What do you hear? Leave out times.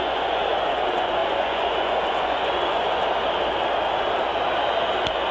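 Large ballpark crowd making a steady, dense din of many voices and cheers, with no single sound standing out.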